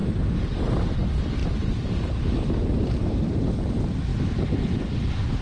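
Distant drone of a 2018 CLAAS Lexion 750 combine harvester working through soybeans, under a heavy, gusty wind rumble on the microphone.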